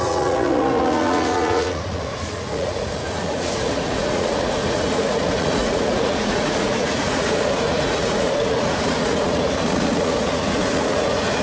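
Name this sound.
freight train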